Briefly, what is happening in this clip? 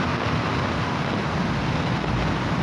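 Distant airplane engine drone.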